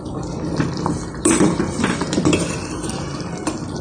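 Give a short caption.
A steel ladle stirring thick tamarind gravy in a stainless-steel pot, clinking and scraping against the metal in a few knocks.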